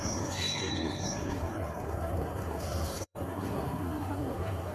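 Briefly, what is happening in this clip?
Railway wagons of a train hauled by a TGM8KM diesel shunting locomotive rolling past close by: a loud, dense noise of steel wheels on rail with clicks and some squeal.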